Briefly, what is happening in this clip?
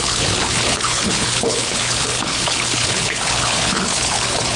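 Hot oil sizzling and crackling as battered Korean fritters (twigim) deep-fry, a steady hiss with many small pops, over a low hum.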